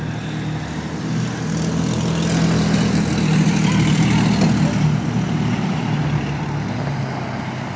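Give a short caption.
A motor vehicle driving past on the street.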